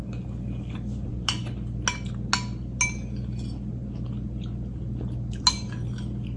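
Metal spoon clinking against a ceramic soup bowl: five short, ringing taps, four close together in the first half and one more near the end, with quiet chewing in between. A steady low hum runs underneath.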